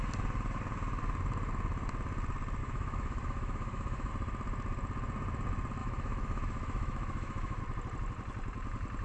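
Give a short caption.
Motorcycle engine running steadily while riding, under heavy wind rumble on the microphone.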